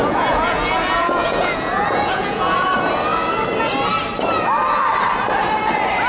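Soft tennis rally in a sports hall: several sharp racket strikes on the rubber ball, under steady overlapping shouts and cheers from the spectators and team benches.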